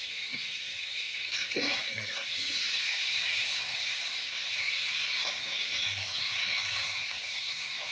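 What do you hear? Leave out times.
Chicken gizzards and liver sizzling steadily in oil in a metal kadai as a steel ladle stirs them.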